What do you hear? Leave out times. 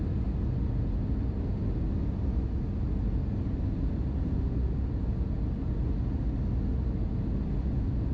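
Steady cabin drone of an Airbus A220 in flight: the low, even rush of its Pratt & Whitney PW1500G turbofans and the airflow past the fuselage, with a faint steady hum on top.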